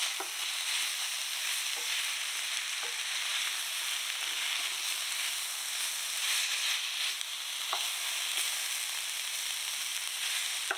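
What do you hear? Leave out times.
Vegetables sizzling steadily in hot olive oil in an enamelled pot, stirred with a wooden spoon, with scattered light knocks as the stirring goes on.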